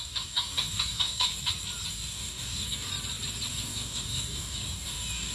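A rabbit chewing fresh leafy stems, a rapid run of crisp clicks at about five a second that fades after a couple of seconds, over a low rumble.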